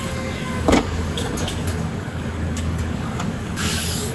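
Mercedes-Benz Citaro city bus running: a steady low engine drone with rattling, a faint whine that fades out in the first second, a sharp knock about a second in, and a short hiss followed by another knock at the end.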